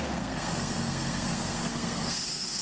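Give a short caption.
Kaeser portable air compressor's Kubota diesel engine running.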